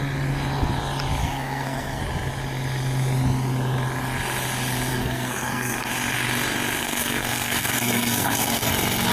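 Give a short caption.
Four-stroke engine and propeller of a radio-controlled model Tucano on landing approach. The steady drone grows louder as the plane comes in low and close.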